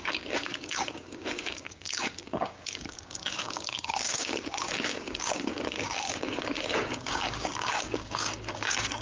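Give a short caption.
Close-miked biting, crunching and chewing of loaded nacho tortilla chips, crunch after crunch throughout.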